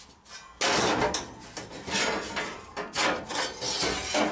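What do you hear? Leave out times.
A paper pattern sheet rustling and crinkling as it is pressed and rubbed by hand against a steel truck floor pan.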